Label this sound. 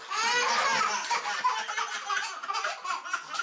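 children laughing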